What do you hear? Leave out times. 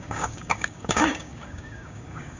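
Large pangas catfish being cut into steaks on an upright bonti blade: a series of sharp clicks and crunches as the blade is forced through the skin and backbone.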